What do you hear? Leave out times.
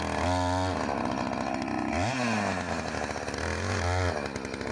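Husqvarna two-stroke chainsaw running at high throttle as it cuts into oak.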